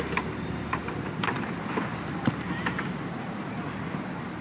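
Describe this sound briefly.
Sharp, irregular taps of a football being struck by foot.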